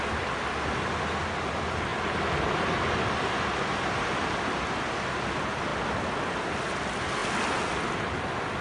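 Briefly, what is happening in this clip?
Surf breaking and washing up a sandy beach.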